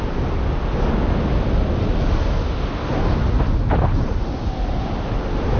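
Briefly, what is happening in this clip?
Wind rushing over the camera microphone of a paraglider in flight, a steady low rumbling buffet from the airflow.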